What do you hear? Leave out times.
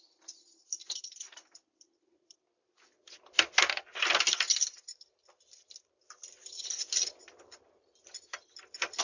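A bunch of keys jangling and clinking in repeated bursts, being handled at a front door.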